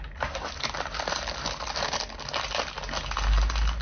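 Crinkling and rustling of a printed wrapper-covered packet being handled, a run of small crackles and clicks with one sharper click about half a second in.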